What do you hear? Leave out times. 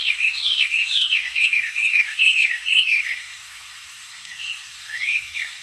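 Chinese hwamei singing at full strength: long, fast runs of varied sweeping notes.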